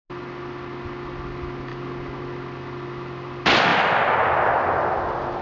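A single 12-gauge shotgun shot from a Remington 870 pump-action firing a 1 oz rifled slug, about three and a half seconds in. It rings out and fades away over about two seconds. A steady low hum sits under it.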